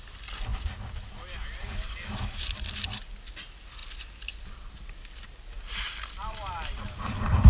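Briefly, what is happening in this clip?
Gusty wind buffeting the helmet camera's microphone, an uneven low rumble that swells and drops, with a few knocks and faint voices in the background. No engine is heard running.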